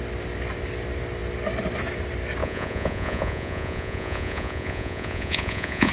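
Steady hum of an air compressor aerating a compost tea barrel, with light clicks and rustles as twine is tied around a wooden box, and a few louder wooden knocks near the end as the box is lifted.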